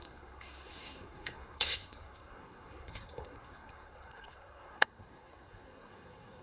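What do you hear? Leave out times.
Diced chicken sizzling in a wok, stirred with a metal slotted spatula that scrapes and clicks against the pan several times.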